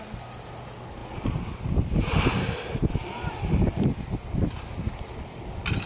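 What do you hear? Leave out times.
Insects chirring in the dune grass.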